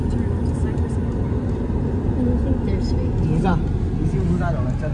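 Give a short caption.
Steady low rumble of road and engine noise inside a moving car's cabin, with a few faint voices now and then.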